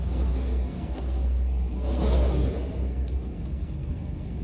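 Steady low rumble that swells briefly about two seconds in, with two faint clicks a little later.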